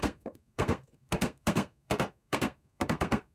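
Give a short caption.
A wooden caulking mallet striking a caulking iron, driving cotton into the plank seams of a wooden boat hull.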